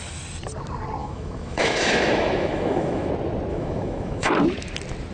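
M1000 Red Devil firecracker going off in a liquid-filled plastic soda bottle: its fuse sizzles, there is a sharp crack about one and a half seconds in followed by a fizzing hiss, and then a second bang near the end.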